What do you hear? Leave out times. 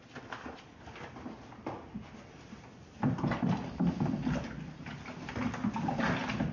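Plastic bag of brew sugar crinkling as it is opened.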